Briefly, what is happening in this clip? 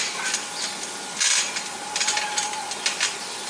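Trampoline springs and frame clinking and creaking as a person lands, bounces and steps about on the mat.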